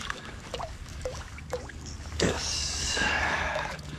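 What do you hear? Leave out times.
A hooked brown trout splashing in the water while it is fought on a fly rod and drawn into a landing net, with scattered clicks and rustles from handling the rod and line.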